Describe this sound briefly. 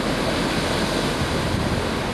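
Steady rush of sea surf and wind on the microphone where lava pours into the ocean, with a few sharp cracks now and then.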